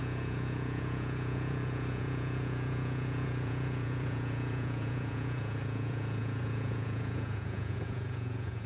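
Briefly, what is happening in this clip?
An ATV's engine running as it is ridden along a bumpy grass trail.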